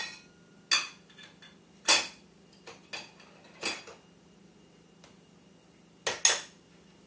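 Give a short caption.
A toddler banging and clinking metal measuring cups and spoons together and on a plastic booster-seat tray: about ten irregular metallic clinks, each with a short ring.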